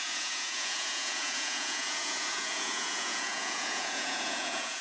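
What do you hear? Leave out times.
Two Jet Central Super Eagle model turbojet engines of a large RC F-4 Phantom running while it taxis: a loud rushing jet noise with a high turbine whine that rises and falls as the throttle changes.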